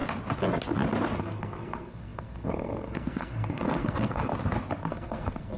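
Fingers gripping and turning a cardboard ready-meal box: faint rustling, scraping and tapping on the cardboard in two flurries, with one sharp tick near the end.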